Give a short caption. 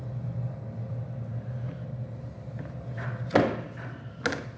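A steady low machine hum.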